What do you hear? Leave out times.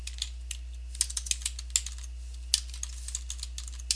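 Computer keyboard being typed on: irregular runs of keystrokes with short pauses between them, over a steady low hum.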